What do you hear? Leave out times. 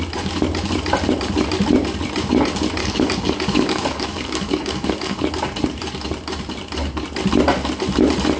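Sewing machine running at speed for free-motion embroidery, its needle stitching fast through a hooped terry towel: a steady low motor hum under a dense, rapid ticking of needle strokes.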